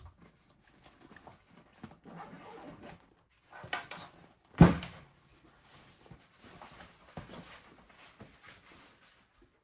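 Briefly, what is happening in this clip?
A Wandrd Prvke 21L backpack being handled and closed up.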